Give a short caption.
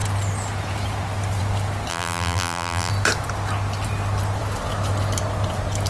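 Leonberger puppy gnawing on a raw chicken frame.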